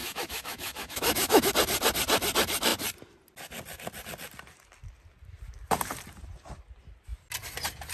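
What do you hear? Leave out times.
Hand saw cutting wood in several bursts of strokes with pauses between them.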